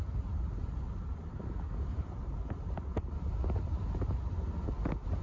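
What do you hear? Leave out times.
Car driving along a highway.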